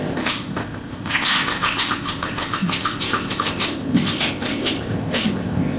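Rapid, irregular clicking of a trigger bar clamp being squeezed tighter, starting about a second in, as it bends a sinew-backed sheep's horn bow forward to train the bend.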